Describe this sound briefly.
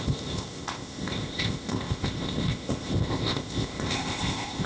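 Hands pressing and folding soft, milk-moistened paratha dough in a stainless steel bowl, making irregular soft slaps and sticky clicks.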